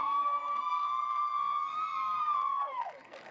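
Several high voices together in one long held whoop: they glide up at the start, hold the high pitch for about three seconds, then slide down and drop away near the end.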